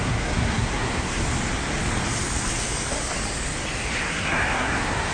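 Heavy rain falling in a steady hiss. A brighter, higher hiss swells about a second in and fades again near the end.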